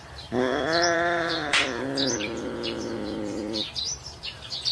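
A long, wavering animal cry lasting about three seconds, with one sharp click partway through. Faint bird chirps run underneath.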